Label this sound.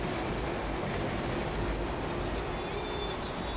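train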